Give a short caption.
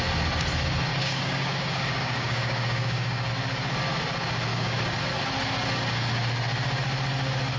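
EMD SD40-2 switcher locomotive's 16-cylinder two-stroke 645 diesel running with a steady, deep drone as the locomotive moves slowly.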